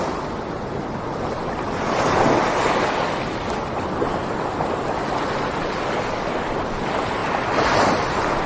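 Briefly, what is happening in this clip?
Sea waves breaking and washing up a beach.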